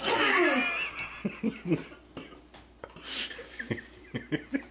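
A woman's strained, drawn-out groan of disgust at an unpleasant taste, followed by short breathy bursts of voice. Near the end come a few gulps of water from a plastic bottle.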